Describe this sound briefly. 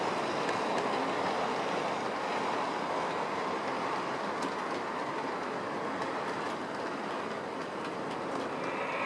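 Model train running round a curve of track, giving a steady running noise of wheels on the rails and the locomotive's motor.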